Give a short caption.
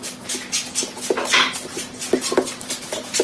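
Wooden stick scraping and tapping as it spreads thick brown glue paste across the face of a wooden disc.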